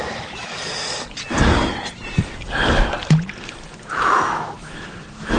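A hooked striped bass thrashing and splashing at the surface beside the boat, in several short bursts of water noise, with a brief knock in the middle.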